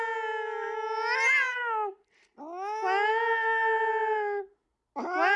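Domestic cat yowling in three long, drawn-out cries. The first ends with a brief upward flick in pitch, and the third is cut off as it begins.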